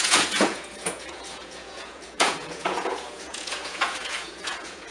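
Frozen-food packages being put into a plastic freezer drawer: plastic rustling in the first second, a sharp knock about two and a half seconds in, then a few lighter knocks and rustles.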